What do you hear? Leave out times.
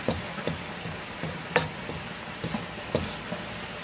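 Crushed dried chilli flakes frying in oil in a pan as they are stirred: a steady sizzle with scattered sharp clicks and pops.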